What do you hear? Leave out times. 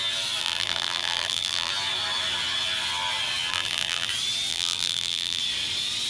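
Electric angle grinder cutting into a steel truck frame rail, a steady high whine that wavers in pitch as the wheel bites into the metal.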